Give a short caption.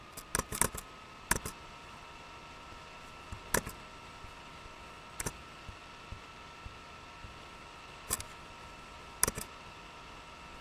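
A steady faint electrical hum in a small room.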